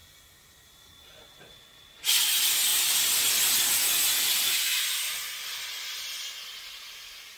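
Steam locomotive blowing steam from its open cylinder drain cocks: a sudden loud hiss starts about two seconds in, holds for a couple of seconds, then fades away.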